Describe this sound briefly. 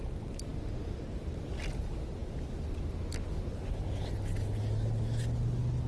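A spinning rod and reel being handled: scattered light clicks over a low wind rumble.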